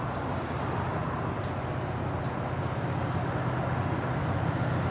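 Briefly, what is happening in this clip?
Approaching train rumbling on the tracks, growing steadily louder as it nears.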